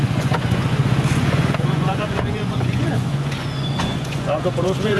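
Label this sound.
car engine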